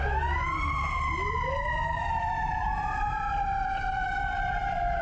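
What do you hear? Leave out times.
Fire engine siren wailing, heard from inside the cab: more than one siren sweeps up quickly and falls slowly, overlapping out of step.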